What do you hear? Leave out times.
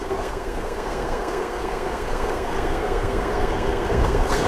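Electric bicycle being ridden at speed: wind rumble on the microphone and tyre noise on rough asphalt, with a steady hum that sounds like the e-bike's motor underneath.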